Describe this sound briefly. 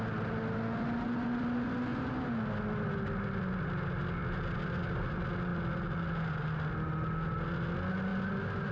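Dirt-track midget race car's engine heard from on board at racing speed.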